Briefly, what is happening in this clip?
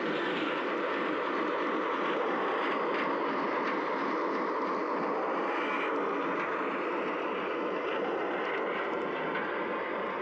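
Lionel Legacy O gauge diesel locomotive running past close by, its onboard sound system playing a steady diesel engine rumble over the rolling noise of the wheels on three-rail track.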